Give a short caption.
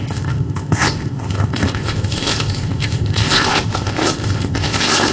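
Foil wrapper of a Topps Chrome baseball card pack crinkling and tearing as it is pulled from the box and ripped open.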